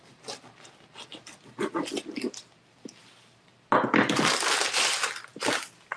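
Crusty bread being cut with a kitchen knife on a wooden cutting board: short crunching saw strokes through the crust. About three and a half seconds in comes a louder stretch of plastic bread-bag crinkling as the loaf is handled.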